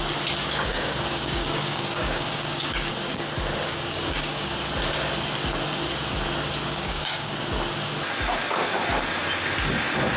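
Chana dal pakoda and curry leaves deep-frying in hot oil in a stainless steel pan: a steady sizzle and bubbling. Now and then a stick taps lightly against the fritters and the pan as they are moved.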